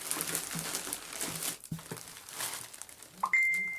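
Plastic packaging crinkling and rustling as hands dig through bagged items in a cardboard box. Near the end a sudden single high-pitched tone starts and fades away.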